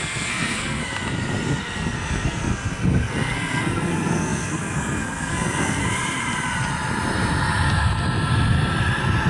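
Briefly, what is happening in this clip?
Jet engine of a Eurofighter flying past and away overhead.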